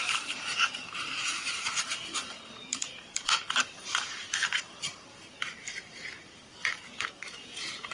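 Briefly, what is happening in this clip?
Plastic handling sounds of a black wireless computer mouse being turned and pressed in the hands.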